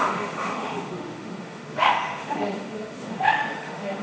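A dog barking a few times, about a second and a half apart, over a hall murmur of voices.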